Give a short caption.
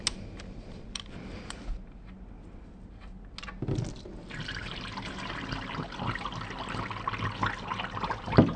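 Warm engine oil draining from a Yamaha Ténéré 700's sump through the drain-bolt hole, pouring and splashing.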